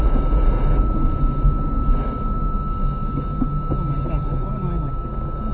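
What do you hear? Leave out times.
Car interior noise while driving on a city street.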